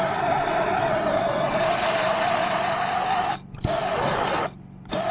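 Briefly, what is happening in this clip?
Handheld propane torch burning with a steady hissing roar while it heat-shrinks the sealant sleeves on the submersible pump's wire splices.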